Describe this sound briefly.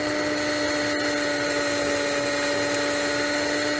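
Honda Magna motorcycle's V4 engine running steadily at highway cruising speed, a constant hum over rushing wind.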